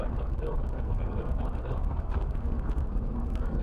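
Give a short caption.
Jeep driving slowly over a muddy dirt trail, a steady low engine and road rumble heard from inside the cabin, with people talking over it.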